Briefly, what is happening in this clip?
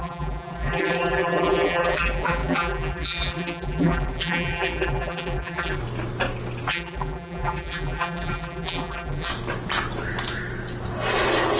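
Close-miked eating of kimbap and ramyeon noodles: wet chewing and many small clicks of chopsticks and a metal spoon against dishes.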